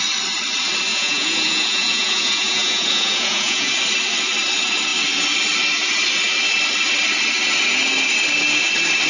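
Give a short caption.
Plastic extrusion line for polypropylene mandrels running: a steady machine noise with several high, level whines that holds unchanged throughout.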